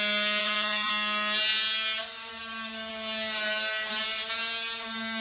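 Cordless Ryobi oscillating multi-tool running with a steady high buzz as its blade cuts a slot in wood. It eases in level for a moment a little before halfway, then carries on cutting.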